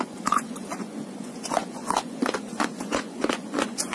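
Close-miked crunching of slate being chewed: sharp, irregular crunches, several a second.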